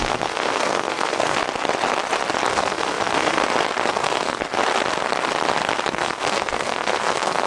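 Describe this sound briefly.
Heavy rain falling steadily on a tent's fabric, heard from inside the tent: a dense, even hiss of countless drops striking the fly.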